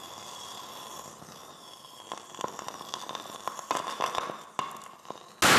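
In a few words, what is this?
sodium reaction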